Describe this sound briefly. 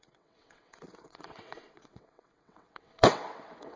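Ruger P89DC 9mm semi-automatic pistol firing ten shots, each trailing off in a long echo.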